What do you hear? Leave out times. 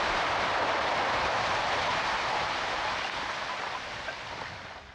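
Quarry blast.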